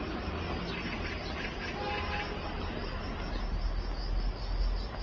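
Outdoor ambience: a steady low rumble, with an insect chirping faintly in a fast, even rhythm and a brief chirp a little past one and a half seconds in.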